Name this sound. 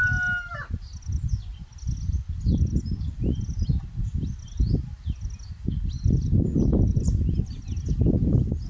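rooster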